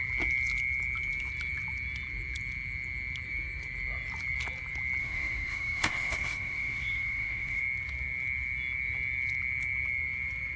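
A steady, high-pitched night chorus of calling animals in the ditch-side vegetation, with small splashes and clicks as hands feel through the water and weeds for apple snails; one sharp click about five and a half seconds in.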